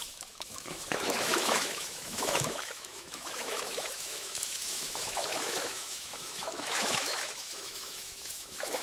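Irregular rustling of reeds and dry grass being pushed aside by hand at the water's edge, with light water sloshing against the bank.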